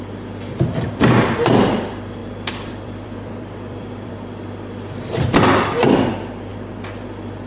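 Hand-lever time-fuse cutting machine splitting the end of a time fuse: two pairs of sharp metal clacks as the press comes down and returns, about a second in and again about five and a half seconds in.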